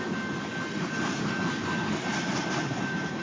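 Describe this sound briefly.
Freight train cars rolling steadily past over a grade crossing, wheels clattering irregularly over the rails, while the crossing bell rings on with a steady high tone throughout.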